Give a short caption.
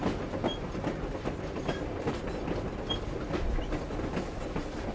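Steam-hauled passenger train's cars rolling on the rails: a steady rumble of wheels on track with frequent clicks and clanks, and small squeaks here and there.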